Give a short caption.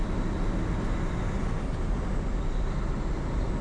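Semi tractor-trailer cruising at highway speed, heard from inside the cab: a steady low drone of diesel engine and tyres on a wet, slushy road.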